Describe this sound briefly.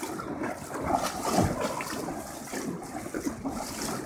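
Fast-flowing floodwater rushing and splashing over a flooded street, with an uneven, churning wash that rises and falls.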